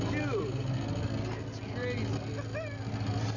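Bare subwoofer playing a steady low bass tone while cornstarch-and-water slurry jumps on its cone under poking fingers.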